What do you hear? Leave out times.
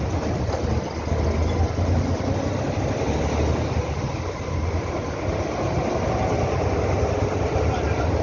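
Motorcycle engine running under way, heard from the bike itself, with steady road and wind noise and the sound of surrounding traffic; the engine pitch rises and falls a little with speed.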